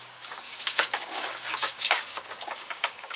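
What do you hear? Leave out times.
Handling noises of a shop vacuum being set up on a plywood top.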